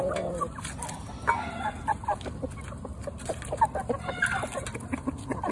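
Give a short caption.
Chickens clucking as they peck boiled crawfish out of a stainless steel pan, with many sharp taps and clicks from beaks on the shells and the metal.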